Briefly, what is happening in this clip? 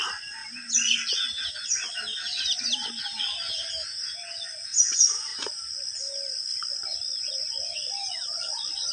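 Several birds chirping and calling in a dawn chorus, short scattered chirps throughout, over a steady high-pitched drone.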